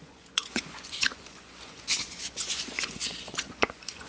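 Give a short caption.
Close-miked mouth sounds of eating soft-serve ice cream from wafer cake cones: wet lip smacks, biting and crunching, a dense run of sharp clicks and crackles.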